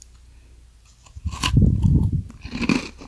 Sound effects > Human sounds and actions
Eating cookie 01
biscuit, chewing, cookie, crunch, eat, eating, food, munch, snack